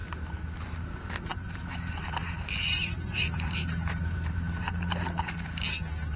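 A speared Nile tilapia flopping on dry leaves: crackling rustles and slaps in short bursts, loudest about two and a half seconds in and again near the end.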